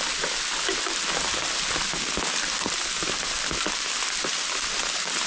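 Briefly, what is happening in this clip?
Steady rain falling.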